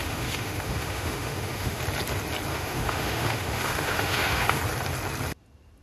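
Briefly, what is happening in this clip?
Spaghetti in egg sauce sizzling in a hot pan as it is stirred and lifted with chopsticks, with light scrapes and clicks; the egg is cooking into scrambled curds instead of a creamy sauce.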